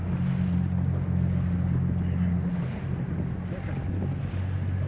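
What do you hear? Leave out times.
Outboard motor of an inflatable boat running at low speed, a steady low drone that shifts slightly in pitch now and then, with wind on the microphone and water rushing along the hull.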